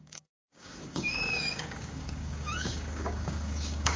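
After a brief silence, outdoor ambience: a steady low rumble with birds calling, one held whistled note followed by a few quick rising chirps.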